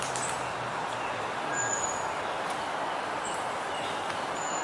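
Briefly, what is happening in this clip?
A steady background hiss of outdoor ambience, with three short, thin, high chirps from small birds.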